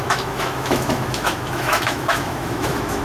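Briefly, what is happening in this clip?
Scattered clicks and knocks of objects being handled, over a low steady hum.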